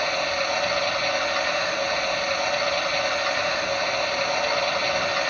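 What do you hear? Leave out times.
Toy Miele W1 washing machine running its wash cycle: its small motor and plastic gears turn the sudsy drum with a steady mechanical whir that starts abruptly.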